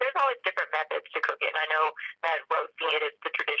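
Continuous speech, a voice talking without pause, with the thin, narrow sound of a telephone line.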